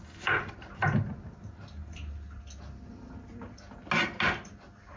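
Kitchen knife chopping onion on a wooden cutting board: two strokes in the first second or so, then, after a pause, two sharper knocks of the knife on the board close together about four seconds in.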